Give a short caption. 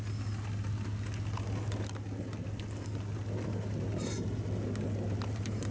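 Car interior noise: a steady low hum with road and wind noise.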